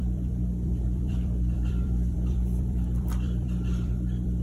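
Room tone with a steady low hum and a few faint ticks.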